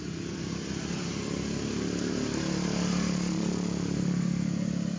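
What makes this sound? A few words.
vehicle engine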